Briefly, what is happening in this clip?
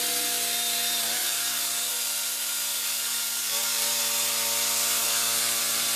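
Wood-Mizer LT-40 portable band sawmill running, its engine humming steadily while the blade saws through a white oak cant with a steady hiss.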